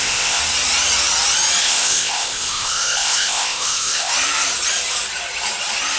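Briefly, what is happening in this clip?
1/10-scale electric RC drift car motor whining, rising and falling with the throttle as the car slides around the track.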